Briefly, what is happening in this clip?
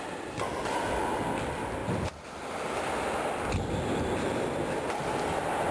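Doubles badminton rally on a wooden sports-hall floor.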